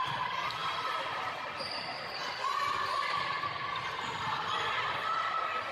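Volleyball players and spectators shouting and calling out in a gymnasium, with a few thuds of the volleyball being struck during play.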